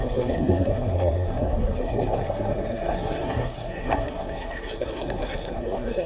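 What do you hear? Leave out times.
Muffled underwater water noise, a steady low rush with faint gurgling.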